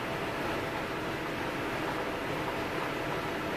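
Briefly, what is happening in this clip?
Blower fans of an inflatable paint booth running, a steady rush of air with no change in pitch.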